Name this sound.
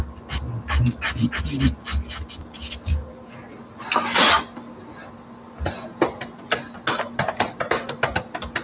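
pastel drawing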